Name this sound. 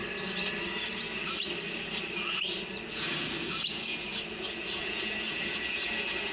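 animal calls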